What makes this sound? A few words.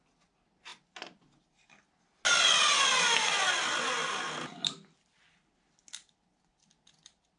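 drill press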